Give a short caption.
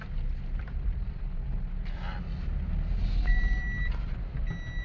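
Toyota Wigo on the move, its engine and road noise a low rumble inside the cabin, pulling well with its cylinder 2 misfire cleared.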